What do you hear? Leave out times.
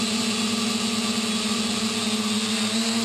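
V-tail quadcopter's electric motors and propellers humming steadily, heard from the onboard camera.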